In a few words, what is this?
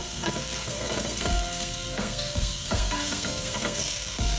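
frying pan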